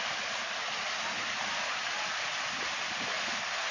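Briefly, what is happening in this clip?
Fountain water jetting and splashing down into its basin: a steady hiss that grows gradually louder as the fountain is approached.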